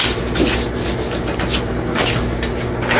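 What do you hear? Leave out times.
A sheet of paper being folded and creased by hand.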